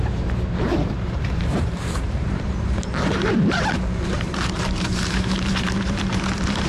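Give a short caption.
Zipper on a nylon bag being pulled open by hand in several short scratchy strokes, with the fabric rustling.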